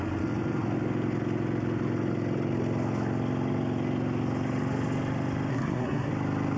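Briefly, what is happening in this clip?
The 1965 Harley-Davidson XLCH Sportster's 900 Ironhead V-twin running on the move, with its clacking valvetrain.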